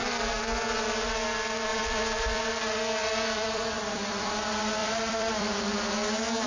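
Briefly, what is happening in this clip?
Steady engine-like hum on one held pitch with many overtones.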